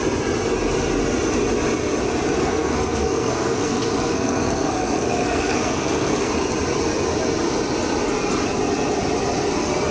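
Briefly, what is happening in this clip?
Handheld gas blowtorch burning steadily, a loud, even rush of flame.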